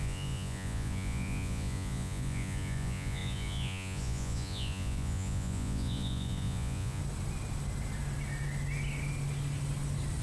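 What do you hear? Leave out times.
Outdoor ambience: a steady low hum under background noise.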